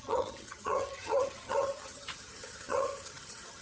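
A dog barking: five short barks in quick succession, then one more after a pause.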